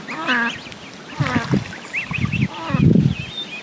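A flock of ducks and geese calling on the water: repeated nasal quacks and honks over a run of high peeping calls, loudest about three seconds in.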